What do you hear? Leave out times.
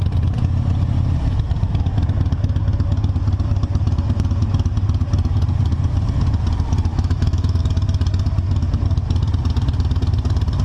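Motorcycle engine running under way, heard from a camera mounted on the bike itself.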